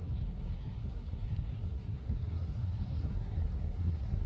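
Steady low rumble of a car driving along a highway, road and engine noise heard from inside the moving vehicle.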